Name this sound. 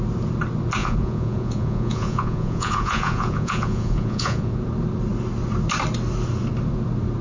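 computer keyboard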